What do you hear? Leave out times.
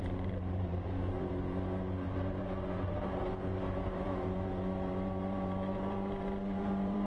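A BMW E30 318is's stock four-cylinder engine, heard from inside the cabin, running steadily under load.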